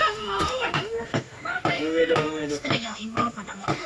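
Kitchen knife chopping on a wooden cutting board: about eight sharp, uneven strokes, roughly two a second.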